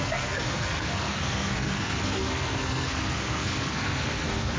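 Fountain jet splashing down into a pool: a steady, even rush of falling water.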